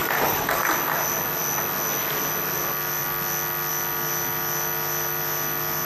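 Steady electrical hum with a faint high whine, the background of a live microphone feed, with a few faint soft knocks and rustles in the first second or so.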